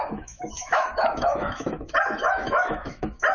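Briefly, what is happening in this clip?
A dog barking over and over in a room shaking in an earthquake.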